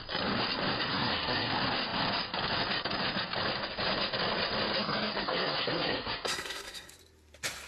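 Plastic Paw Patrol Marshall toy cracking and crunching under a car tyre: a dense run of cracks and creaks for about six seconds that cuts off abruptly, then a few scattered clicks.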